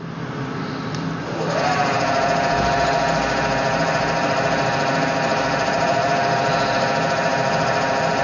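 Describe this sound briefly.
SkyfireCNC SVM1VMC CNC mill running a tool change.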